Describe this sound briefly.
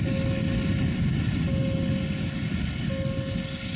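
Sulzer diesel engine of a Romanian 060-DA (LDE2100) diesel-electric locomotive running with a steady low rumble as it approaches, pulling a train of tank wagons.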